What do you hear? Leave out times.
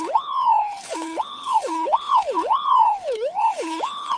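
Gold-prospecting metal detector's audio tone warbling quickly up and down in pitch as the coil is swept over a buried gold nugget.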